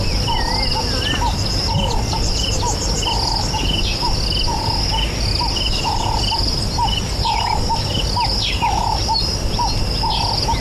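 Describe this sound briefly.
Insects chirping steadily in fast pulses.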